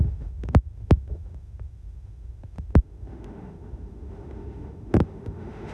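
About five sharp thumps, two close together near the start, the loudest one about halfway through and another near the end, over a low steady hum.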